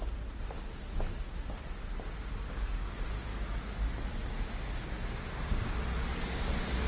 cologne, mittelstrasse, morgens
soundmap: köln/ nrw
verkehr, lieferfahrzeuge, schritte auf kopfsteinpflaster, aufschliessen von geschäften
project: social ambiences/ listen to the people - in & outdoor nearfield recordings